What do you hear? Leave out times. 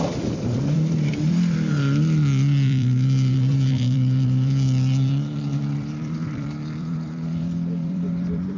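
Rally cars on a gravel stage passing at full throttle one after another, engines revving hard and stepping up and down in pitch through gear changes.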